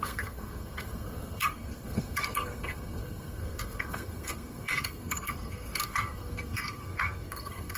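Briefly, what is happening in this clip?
Irregular sharp clicks and small metal clinks from handling a compact portable gas camping stove and its fuel canister as the stove is unfolded and fitted.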